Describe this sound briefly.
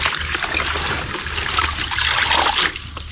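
Water sloshing and trickling as leafy greens are swished by hand in a plastic basin, mixed with long breathy rushes of air from someone blowing on a small wood fire to make it flare up. A few sharp clicks come through.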